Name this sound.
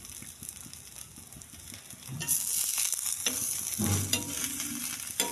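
frying egg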